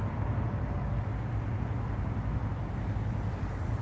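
Road traffic at a city intersection: cars passing through with a steady low noise of engines and tyres.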